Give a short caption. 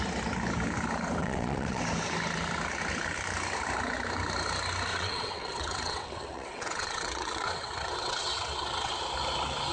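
Engine of an amphibious motorized snow tow running as it drives across snow towing a sled.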